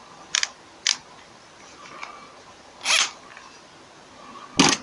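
Extendable ratcheting screwdriver being handled: a few separate sharp clicks, then a louder knock near the end as it is laid back among the tools in the drawer.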